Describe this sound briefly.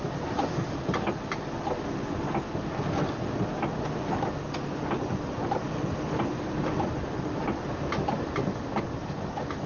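Milk tanker lorry's engine running steadily, heard from inside the cab on the move, with many sharp, irregular ticks over the top.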